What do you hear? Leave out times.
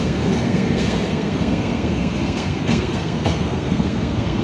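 Passenger coaches of an express train rolling past with a steady rumble, the wheels clicking over rail joints.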